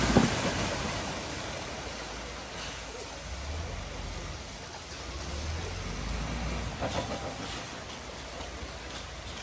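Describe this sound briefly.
DAF fuel tanker lorry's diesel engine driving through deep floodwater, its wheels throwing up rushing, splashing spray. Engine and water rise loud as it passes close.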